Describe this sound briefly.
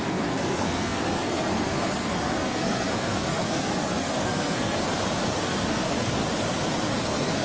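Small waterfall pouring over rock ledges into a pool in a rocky river, a steady, even rush of water.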